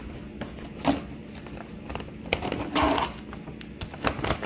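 Plastic treat bag crinkling and rustling in irregular crackles, loudest about three seconds in.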